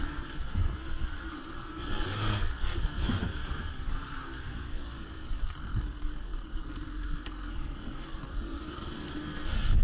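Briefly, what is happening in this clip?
Kawasaki KDX200's two-stroke single-cylinder engine revving up and down under changing throttle as the dirt bike is ridden over rough trail, with knocks and rattles from the bike over bumps.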